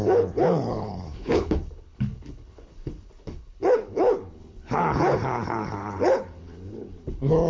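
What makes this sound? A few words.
dog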